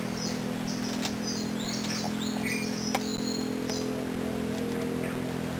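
A steady low hum made of several even tones runs throughout. Over it a bird gives a run of short, high chirps from about half a second in until about four seconds in, with a couple of faint clicks among them.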